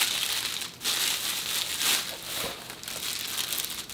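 Plastic bubble-wrap packaging crinkling and rustling in the hands as a camera lens is unwrapped from it, with short pauses about a second in and near the end.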